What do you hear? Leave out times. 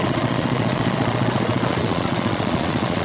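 Motorcycle engines running at a steady cruising speed, a dense, fast, even engine pulse.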